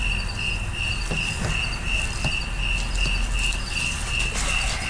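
A cricket chirping steadily, about three even chirps a second, with a few faint soft rubs from a gloved hand spreading seasoning on raw brisket.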